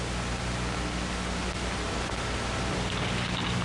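Steady hiss and low hum of an old film soundtrack, with a few faint clicks.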